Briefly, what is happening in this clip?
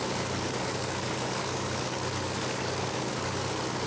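A de Havilland Mosquito's two Rolls-Royce Merlin V-12 engines running steadily with propellers turning, with an even low pulsing throughout.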